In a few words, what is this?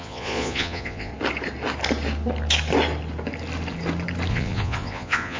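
noodle slurping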